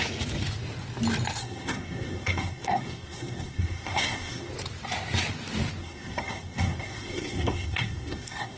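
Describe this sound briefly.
A metal spoon clinking against a steel pot and a ceramic plate as pieces of fish, tomato and onion are moved into the pot, in irregular sharp clinks over a low steady hum.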